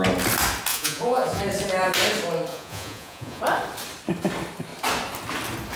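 Indistinct talk with several sharp knocks, the loudest about two seconds in, then quieter room sound.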